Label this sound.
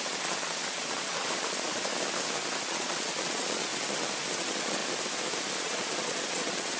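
rain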